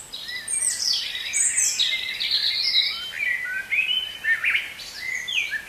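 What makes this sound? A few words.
bird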